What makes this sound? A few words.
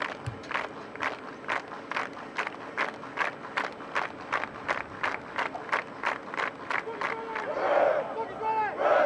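team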